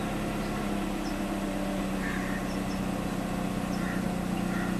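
Steady low hum in a car's cabin, with a few faint short chirps.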